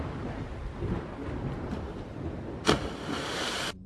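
Steady wind and sea noise, then a sudden sharp splash about three seconds in as a cliff diver hits the water, followed by about a second of hissing spray that cuts off suddenly.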